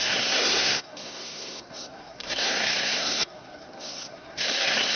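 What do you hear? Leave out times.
Bowl gouge cutting the inside of a spinning fruitwood bowl on a wood lathe.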